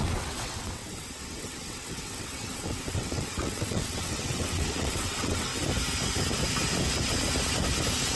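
Steady hiss of steam and low rumble in the cab of the 2-8-4 Berkshire steam locomotive Nickel Plate Road 765. It drops back about half a second in, then slowly grows louder.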